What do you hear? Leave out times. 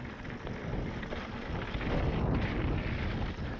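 Riding noise from a Specialized Fuse Comp 29 mountain bike on a frozen sandy trail: tyres rolling and the bike rattling over the ground, with wind rushing on the microphone.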